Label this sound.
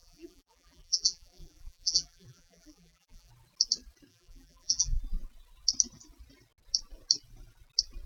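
computer mouse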